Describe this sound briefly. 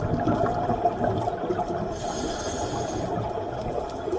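Underwater sound of a scuba diver breathing through a regulator.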